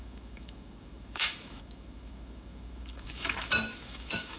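Small kitchen clicks: one sharp click about one and a half seconds in, then a quick run of short ringing clinks near the end, a metal spoon knocking against a glass mixing bowl.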